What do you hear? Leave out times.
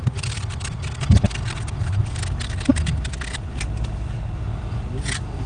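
Apples being peeled by hand with a small blade: faint scraping and cutting clicks of the blade through the skin.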